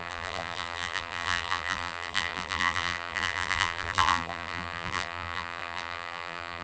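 Foil wrappers of 2022 Mosaic football cello packs crinkling and tearing as they are opened by hand, with the cards sliding and clicking out of them. The crinkling comes in irregular bursts and is loudest about halfway through.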